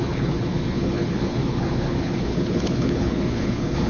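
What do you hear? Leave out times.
Steady running noise inside a moving Metrolink commuter train car: an even rumble with a constant low hum.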